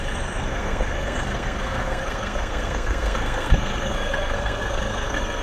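Vehicle engine running steadily with a low rumble, with one short thump a little before three and a half seconds in.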